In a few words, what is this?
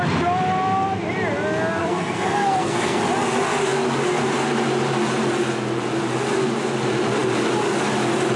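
race cars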